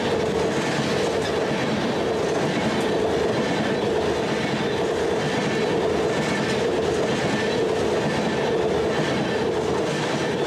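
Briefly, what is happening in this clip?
Oil tank cars of a freight train rolling past close by, their wheels clicking over rail joints in a steady, even clickety-clack.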